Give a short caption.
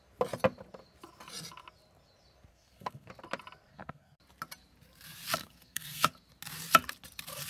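Kitchen knife striking a wooden chopping board.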